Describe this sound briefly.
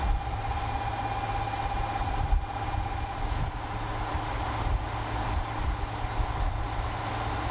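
JR Shikoku N2000 series diesel railcar idling at a standstill: a steady low engine hum.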